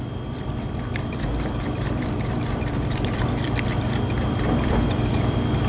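Wire whisk beating thick chocolate batter in a ceramic bowl: a fast, steady run of light ticks as the wires strike the bowl, over a low hum.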